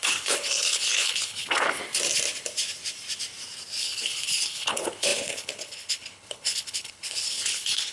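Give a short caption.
Paper pages of a large hardcover book being turned and flipped by hand: a series of faint, brief rustles and swishes.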